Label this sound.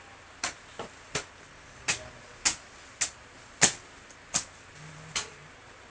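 plastic packet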